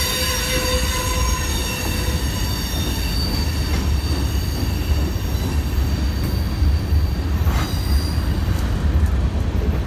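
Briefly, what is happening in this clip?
CSX mixed freight train rolling past with a steady low rumble.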